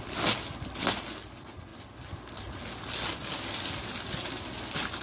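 Clear plastic garment packaging crinkling and rustling as it is handled, with two sharp louder crinkles about half a second and a second in, then a longer stretch of rustling.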